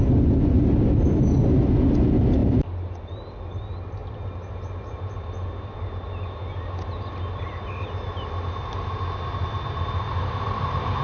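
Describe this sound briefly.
Steady low rumble of a passenger train heard from on board as it runs through a station yard.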